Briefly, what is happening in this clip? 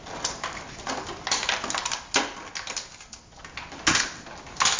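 Six-week-old doodle puppies scuffling and playing on a hard floor: a run of scattered clicks, scrapes and rustles from claws and toys, with a few louder scuffling bursts.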